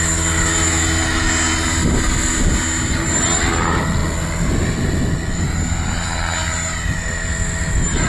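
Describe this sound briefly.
Align T-Rex 600E electric RC helicopter spooling up.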